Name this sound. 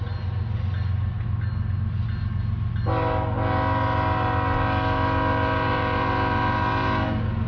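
train horn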